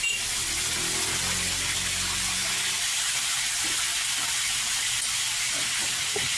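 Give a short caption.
Buraw fish frying in hot oil in a pan: a steady sizzle.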